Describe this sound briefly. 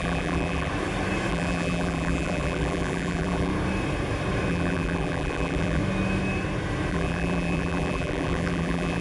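Liebherr R974 hydraulic crawler excavator working: its large diesel engine drones steadily under load while it digs and swings to dump earth into a dump truck.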